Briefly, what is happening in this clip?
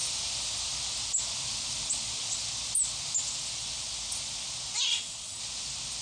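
Small songbirds giving short, high chirps and calls, scattered irregularly.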